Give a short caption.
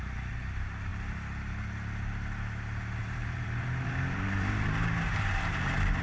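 Motorcycle engine heard through a GoPro Hero 7 Black's microphone while riding.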